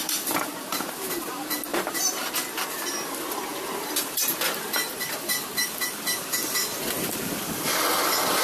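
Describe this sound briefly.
A hammer strikes the metal housing and shaft of an old ceiling fan motor many times in quick, irregular blows.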